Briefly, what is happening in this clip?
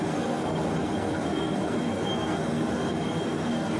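3200 mm copy-paper machine running, its dryer section's cylinders turning: a loud, steady mechanical noise with a thin high whine over it.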